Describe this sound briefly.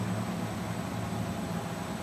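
Brush sanding machine running: its motors and spinning bristle sanding brushes make a steady hum with an even hiss over it.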